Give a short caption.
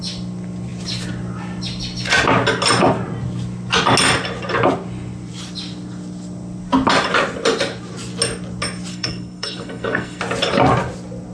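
Bench vise being worked to press a bronze trunnion bushing into an LS3 rocker arm: groups of short metallic clicks and clanks from the vise and the steel parts in its jaws, with quiet gaps between, over a faint steady hum.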